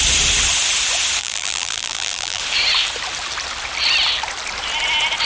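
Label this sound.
stream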